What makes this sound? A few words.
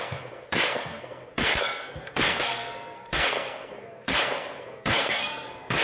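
gunshot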